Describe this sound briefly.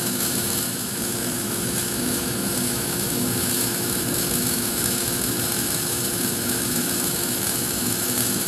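Wire-fed (MIG) welding arc of a Climax BW3000 automatic bore welder, a steady sizzling crackle as the rotating torch lays weld inside the bore, with a steady low hum underneath.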